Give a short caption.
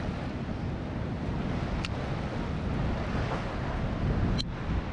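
Wind buffeting the microphone over the steady wash of rough surf breaking below a jetty.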